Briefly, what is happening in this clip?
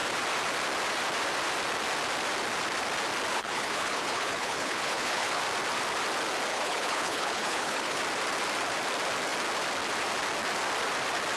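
Steady rush of wind on the microphone of a moving motorcycle, with no engine note standing out.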